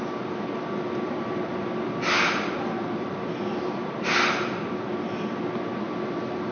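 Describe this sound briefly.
Inside a JR Kyushu 305 series electric train car, a steady hum of onboard equipment with two faint steady tones.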